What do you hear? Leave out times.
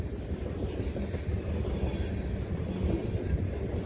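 Freight train tank cars and a covered hopper rolling past, their steel wheels rumbling steadily on the rails with occasional clacks.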